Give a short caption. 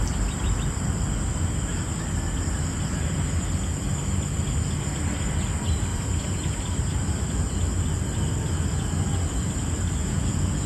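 Steady high-pitched chorus of evening insects, crickets trilling without a break, over a low steady rumble.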